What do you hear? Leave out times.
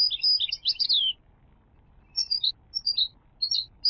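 European goldfinch singing.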